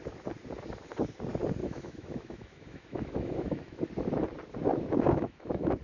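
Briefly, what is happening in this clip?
Skis scraping over packed piste snow while skiing downhill, with wind rushing on the microphone; the noise swells and fades in uneven waves.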